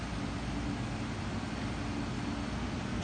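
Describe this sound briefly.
Makino EDNC65 sinker EDM's work tank filling with dielectric fluid: the fill pump running steadily with the rush and churn of fluid pouring into the tank, over a low machine hum.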